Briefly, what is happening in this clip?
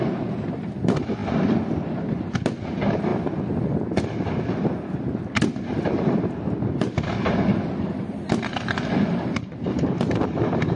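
Fireworks display going off continuously: a dense, unbroken barrage of booming bursts with many sharp cracks and bangs layered on top.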